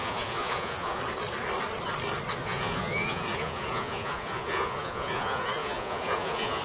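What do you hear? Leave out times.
Continuous chorus of harsh croaks and squawks from a nesting colony of herons, egrets, spoonbills and cormorants.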